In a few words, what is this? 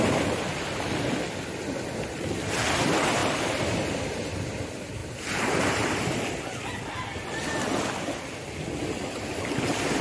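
sea waves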